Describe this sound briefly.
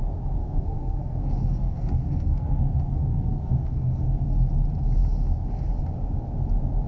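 Driving noise of a Kia Optima Plug-in Hybrid heard from inside the cabin: steady low road and tyre rumble that slowly grows louder.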